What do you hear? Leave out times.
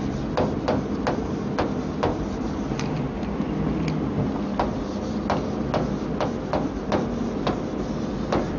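Chalk tapping and scratching on a chalkboard as words are handwritten: sharp clicks in three runs with short pauses between, over a low steady hum.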